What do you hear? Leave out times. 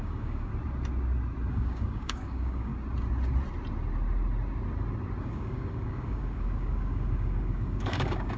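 Car heard from inside the cabin while driving slowly: a steady low engine and tyre rumble.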